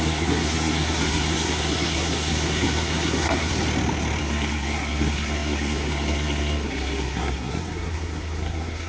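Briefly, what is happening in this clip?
Diesel engine of a JCB 537 telehandler running steadily while towing a tank hull on a chain; it dips briefly.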